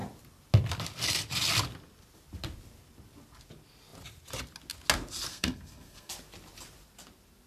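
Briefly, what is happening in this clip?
Household handling noises in a kitchen: scattered knocks and rustles.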